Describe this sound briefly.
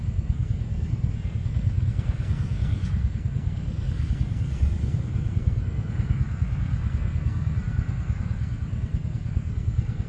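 Steady low rumble of road traffic and a slowly approaching diesel railcar, with no distinct events.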